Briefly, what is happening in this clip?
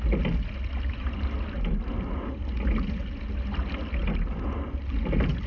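Sculling quad being rowed at a steady racing rate.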